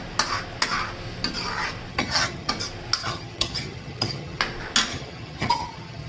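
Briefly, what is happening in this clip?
Steel spoon stirring and scraping a thick onion-tomato masala in a steel kadai, over a steady sizzle of the masala cooking in oil with a little water added.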